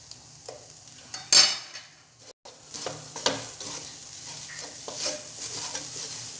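A wooden spatula stirs and scrapes fried onions, capsicum and tomato in a hot non-stick kadai while the oil sizzles. There is a sharp knock about one and a half seconds in, and the stirring strokes come thicker in the second half.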